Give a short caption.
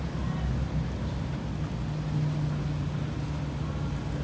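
A ferry's diesel engines running with a low steady drone over a steady wash of background noise.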